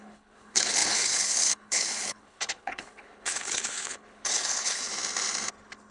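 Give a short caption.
Stick (arc) welding rebar onto a steel square tube.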